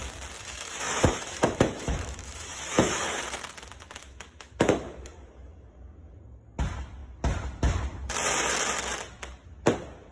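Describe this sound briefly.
Consumer fireworks going off in quick succession.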